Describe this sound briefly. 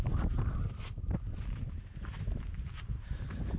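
Wind buffeting a small action-camera microphone, a steady heavy low rumble, with scattered footsteps on loose rock and gravel.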